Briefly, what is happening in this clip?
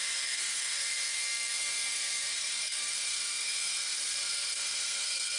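Truck engine running at fast idle while its air compressor builds brake pressure, heard in 16x fast-forward as a steady high hiss with a few faint steady tones.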